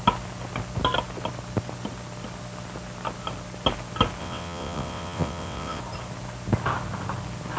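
Dishes and cutlery clinking and knocking as a meal table is cleared: about eight scattered, irregular clatters over the steady low hum of an old film soundtrack.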